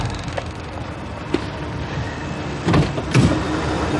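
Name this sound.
car door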